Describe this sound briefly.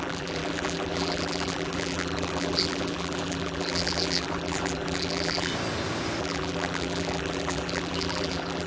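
Steady low engine drone under an even hiss, with small birds chirping and trilling at intervals.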